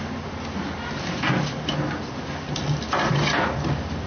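Wooden beehive parts scraping and knocking as they are worked in the hive box: one short scrape about one and a half seconds in, then two more close together about three seconds in.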